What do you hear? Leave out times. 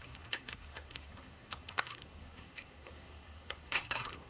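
Typing on a Sidewinder custom keyboard in HHKB layout fitted with ZealPC Zilent V2 silent tactile switches.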